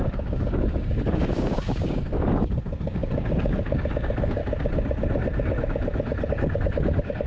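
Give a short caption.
A fishing boat's motor runs steadily.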